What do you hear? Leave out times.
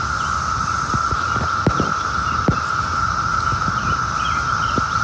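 Chorus of cicadas giving a steady, unbroken drone at a single pitch.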